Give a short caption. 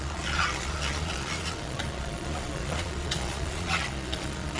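Wooden slotted spatula stirring and scraping through a bubbling soy-sauce, sugar and garlic sauce in a nonstick frying pan, over a steady simmering sizzle, as the sugar is cooked until it melts. The spatula strokes come as short, irregular scrapes.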